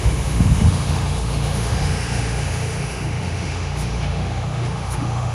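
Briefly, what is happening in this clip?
A boat's engine idling, a steady low rumble.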